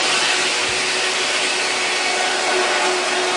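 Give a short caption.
Large circular head saw of a steam-powered sawmill ripping lengthwise through a log as the carriage feeds it past the blade.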